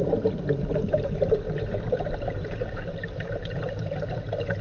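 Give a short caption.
Muffled water noise picked up by a camera held underwater: a steady low hum under a churning wash.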